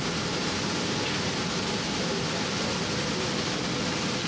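Steady, even noise of rice-mill machinery running, with a faint steady hum in it.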